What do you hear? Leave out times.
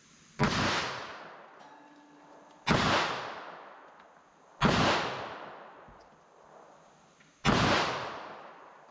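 Twelve pistol shots from a .380 ACP handgun.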